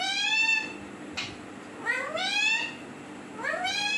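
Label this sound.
parakeet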